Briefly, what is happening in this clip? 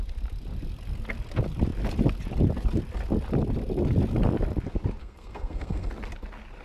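Mountain bike riding fast down rocky, rooty dirt singletrack: tyres rolling and crunching over dirt, leaves and rocks, and the bike clattering and rattling over each bump.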